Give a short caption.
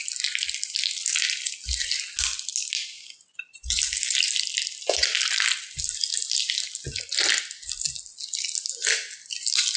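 Thick slime full of foam beads and plastic beads being stirred and folded with a spatula in a glass dish: irregular wet clicks and pops.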